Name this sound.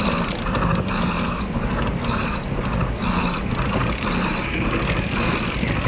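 mechanism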